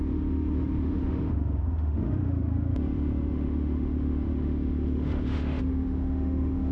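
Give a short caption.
Motorcycle engine running as the bike pulls away and rides along the road, its note shifting several times with throttle and gear changes.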